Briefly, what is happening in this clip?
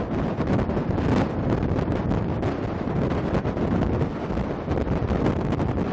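Heavy wind buffeting an exposed microphone, rising and falling in gusts, from riding at highway speed on top of a haul truck carried on a lowbed trailer, with the rumble of the rig underneath.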